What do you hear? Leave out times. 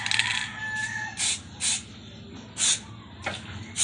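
Aerosol spray can: a quick rattle of its mixing ball as it is shaken.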